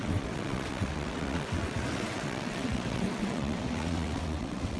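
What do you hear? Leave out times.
Sea surf washing and breaking against a sloping tiled sea wall, a steady rush of water, with wind buffeting the microphone.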